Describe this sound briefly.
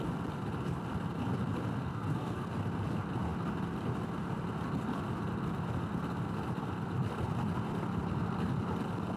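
Honda Rebel 1100's parallel-twin engine running steadily at highway speed, mixed with wind rush and road noise as heard from the rider's seat.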